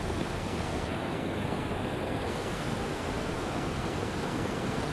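Rushing water of a rocky mountain stream pouring over small cascades between boulders, a steady even rush.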